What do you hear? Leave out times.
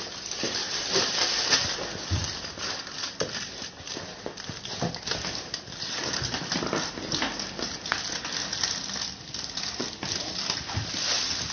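Aluminium foil wrapped around a cat crinkling and rustling as the cat moves, in stretches with short pauses.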